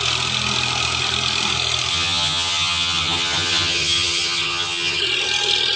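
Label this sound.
tractor engine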